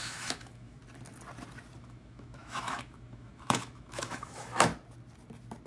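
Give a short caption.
Knife blade slitting packing tape and scraping along a cardboard box in rasping bursts.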